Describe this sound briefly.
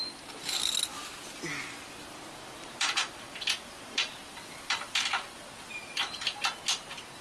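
Irregular metallic clicks and clinks of a ratchet and socket being fitted onto side-step mounting bolts under a truck, as socket sizes are tried for the right fit.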